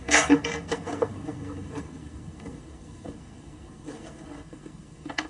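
Soundpost setter and wooden soundpost clicking and scraping inside the violin's body as the soundpost is set through the f-hole. A quick cluster of small clicks comes in the first second or so, then a few scattered single clicks.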